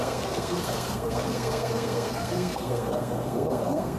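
Low, indistinct voices of several people talking in the background, over a steady low hum.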